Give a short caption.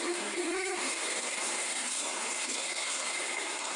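Shark upright vacuum cleaner running steadily as it is pushed over a mat full of fine dirt.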